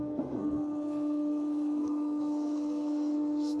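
Hydraulic power unit of an RMT R-Smart plate roll running with a steady hum as a side roll is driven up to pre-bend the sheet. A soft hiss joins about halfway through, with a brief sharper hiss near the end.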